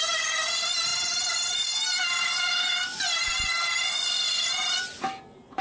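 Bauer 20V cordless angle grinder running with a high whine while stripping paint from a steel car body panel, its pitch shifting a little as the load changes. It winds down about four and a half seconds in, with a short blip just before the end.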